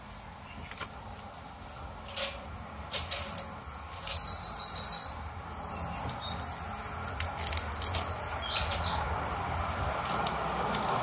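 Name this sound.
songbird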